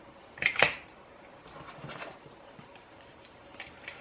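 AA batteries being fitted into the plastic battery holder of an automatic soap dispenser: two sharp clicks about half a second in, then softer rubbing and a few light plastic ticks.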